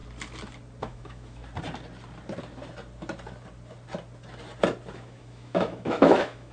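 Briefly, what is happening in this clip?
Plastic wrapping on trading-card boxes and packs crinkling and tearing in irregular bursts as the sealed boxes and foil card packs are opened by hand.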